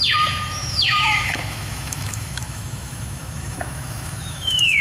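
Baby macaque crying: high-pitched calls that each slide down in pitch, two short ones about a second apart at the start and a longer one near the end.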